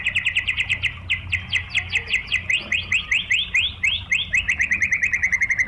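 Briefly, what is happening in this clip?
White-rumped shama (murai batu) singing in long runs of very fast repeated notes, the rapid-fire 'tembakan' phrases.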